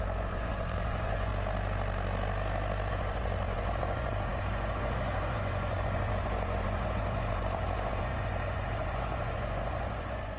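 Ford 6610 tractor's four-cylinder diesel engine running steadily under load while it pulls a disc implement through dry soil, easing slightly near the end.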